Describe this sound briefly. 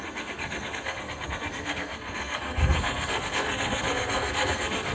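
Sandpaper rubbing by hand over the cut edges of a hole in a Cessna 170A's aluminium leading-edge wing skin, polishing them smooth so they will not crack. The rubbing is steady.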